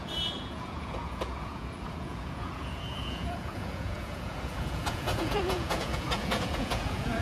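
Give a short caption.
Darjeeling Himalayan Railway toy train running past close by: a steady low rumble.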